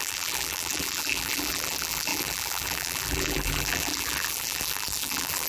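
Potato patty sizzling and crackling in hot oil in a frying pan, with a few light taps and scrapes of a metal slotted spatula against the pan.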